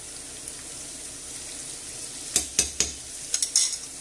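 Chopped onion, garlic and red pepper frying gently in olive oil in a pan, with a steady sizzle. About two and a half seconds in, a spoon clinks sharply several times in quick succession.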